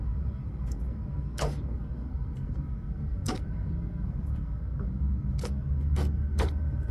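Close-miked kissing sounds: about six sharp lip smacks, each dropping quickly in pitch, spaced a second or two apart, over a low steady rumble.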